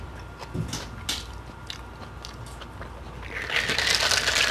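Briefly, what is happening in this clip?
Small mouth clicks and table handling noises.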